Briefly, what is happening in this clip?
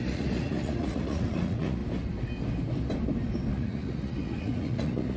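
Intermodal freight train's double-stack container cars and trailer-carrying flatcars rolling past, a steady loud noise of steel wheels running on the rails.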